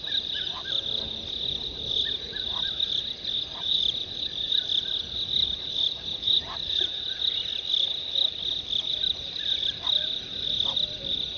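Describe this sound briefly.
Night chorus of crickets: a steady, shrill, pulsing trill, with faint short calls from other animals scattered through it.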